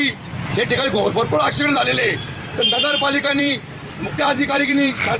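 A man speaking loudly and forcefully in short bursts, with the steady noise of road traffic behind him.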